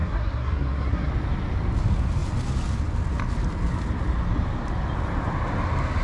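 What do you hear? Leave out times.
Road traffic on a nearby street: a steady low rumble from passing cars that swells and fades several times.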